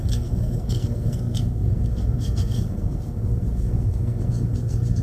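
Ball-tip embossing tool scratching and rubbing in short strokes over aluminium HVAC duct tape as the raised letters are refined. The ball drags dry across the tape surface with no oil to lubricate it. A steady low hum runs underneath.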